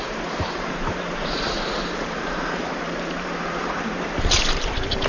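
Shallow stream water running over a riffle, a steady rushing. A little over four seconds in, a louder crackling, splashy noise close to the microphone starts up.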